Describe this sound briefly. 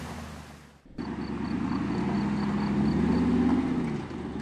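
Off-road SUVs, among them a Land Rover Defender, driving fast through a deep muddy ford.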